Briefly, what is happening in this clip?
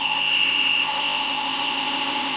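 Novakon CNC mill cutting an aluminium block with an end mill: steady spindle whine and cutting noise.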